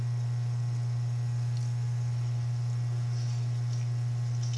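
A steady low hum, with a few faint soft clicks of hand-eating and chewing.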